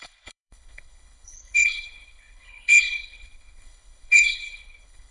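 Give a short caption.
Blue magpie calling.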